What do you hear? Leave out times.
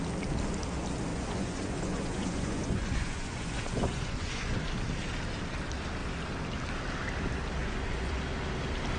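Torrential rain.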